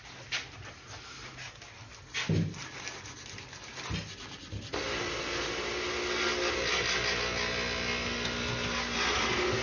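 Shop sounds of metal suspension work: a few light knocks and one loud clunk about two seconds in. From about four and a half seconds in comes a steadier rubbing, scraping noise of metal steering-linkage parts, tie rod ends and adjusting sleeves, being handled and threaded together on a cloth-covered bench.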